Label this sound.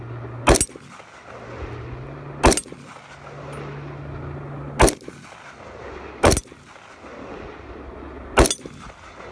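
pistol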